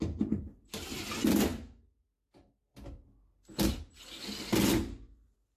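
Power driver running screws back into the hatch trim panel, in two spells of about two seconds each with a few short clicks between them.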